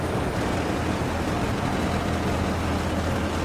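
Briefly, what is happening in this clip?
Ford Model T's four-cylinder engine running as the car drives along, running smoothly.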